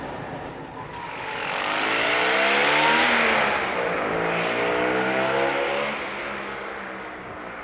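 The small air-cooled two-cylinder engine of a 1967 Fiat Abarth 695 esse-esse, accelerating as the car drives past. The note climbs and is loudest about two and a half seconds in, then drops in pitch, climbs once more and fades away.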